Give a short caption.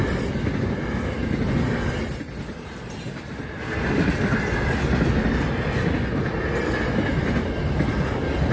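Double-stacked container freight train rolling past at close range: a steady, loud rumble of wagons and wheels on the rails, with sharp clicks from the wheels and a faint steady high squeal.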